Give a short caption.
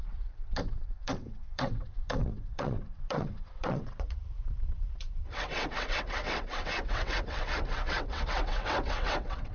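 Hand saw cutting through wooden boards in repeated back-and-forth strokes.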